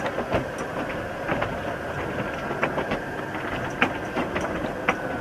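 Electric roller shutter garage door opening: a steady motor hum with a faint steady whine and scattered light clicks as the slats roll up.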